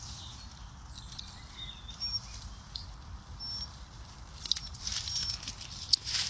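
Dogs running through long grass: a quick rustling patter of paws and brushed stems, growing busier and louder near the end as a dog comes close. Short bird chirps sound now and then in the background.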